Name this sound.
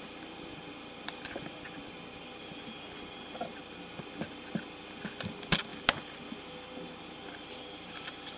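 hand tools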